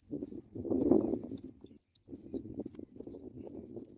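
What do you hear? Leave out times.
Pipit nestlings begging.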